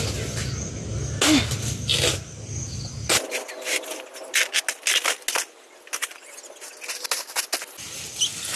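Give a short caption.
Footsteps crunching through dry banana leaves and plant litter, with scattered sharp snaps and crackles.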